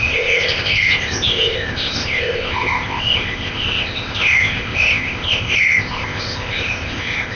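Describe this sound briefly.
Small songbirds chirping and twittering: many short high chirps overlapping without a break.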